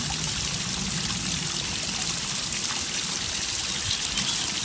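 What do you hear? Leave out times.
Small backyard waterfall trickling and splashing steadily over stacked stones into a pond.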